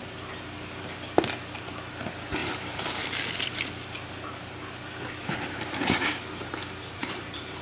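Crinkle-cut paper shred rustling in bursts as a hand rummages through a box and lifts out a wrapped toy, with one sharp tap about one and a half seconds in.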